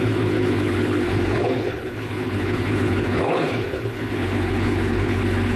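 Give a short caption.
Suzuki GSX-R inline-four sportbike engine breathing through a Two Brothers aftermarket exhaust.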